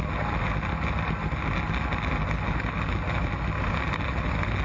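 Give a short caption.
Racing powerboat's engine running hard at speed, a steady loud drone with the rush of the hull through the water.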